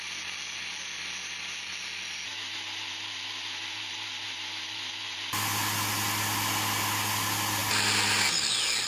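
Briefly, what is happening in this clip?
3D-printed supercharger's compressor spinning at high speed on a motor-driven test rig.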